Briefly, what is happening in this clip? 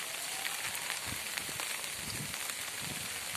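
Light rain pattering on a river's surface and the bankside plants, an even hiss full of fine ticks.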